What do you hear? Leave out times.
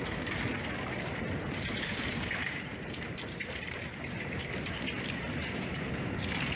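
New York subway train running on elevated track.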